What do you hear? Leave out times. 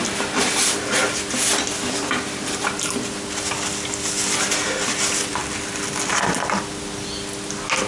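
Close-miked eating sounds of a person chewing and swallowing mouthfuls of a soft chocolate truffle dessert with whipped cream.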